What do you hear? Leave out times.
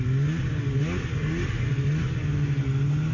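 Mountain snowmobile's two-stroke engine running under the rider, revving up and down again and again as the throttle is worked through deep snow.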